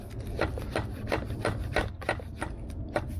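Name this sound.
hammer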